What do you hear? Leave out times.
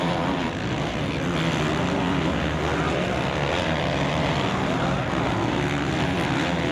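Several motocross bikes racing on a dirt track, their engines revving up and down through the corners and climbs.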